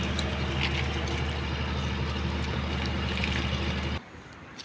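A motor running with a steady low hum, with water from a garden hose spraying onto a dog's wet coat. Both cut off suddenly about three and a half seconds in, leaving only faint background noise.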